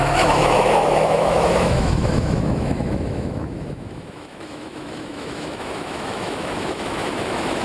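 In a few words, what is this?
car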